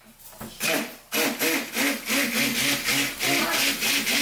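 Stick blender switched on after a click about a second in, then running in soap batter of oils and lye solution with a whir that pulses about three times a second. It is blending the batter to emulsification.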